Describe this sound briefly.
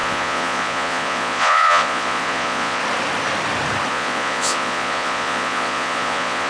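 Steady rushing of a shallow river flowing.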